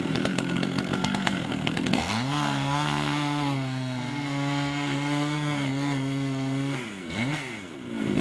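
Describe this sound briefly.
Chainsaw cutting through maple wood, its engine note sagging under load and picking back up over and over as the chain bites and frees.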